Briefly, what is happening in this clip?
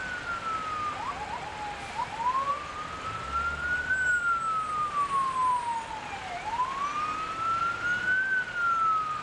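Ambulance siren in traffic. It opens with a short steady horn blast.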